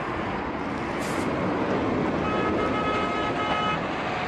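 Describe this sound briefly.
Snowplow passing by: a loud, steady rush of engine and road noise.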